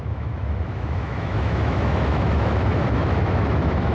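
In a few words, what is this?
surf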